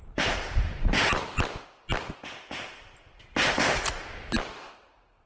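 A .45 ACP Sig Sauer 1911 MAX pistol firing a string of shots in uneven groups, each crack trailing a short echo. The shots stop about four and a half seconds in.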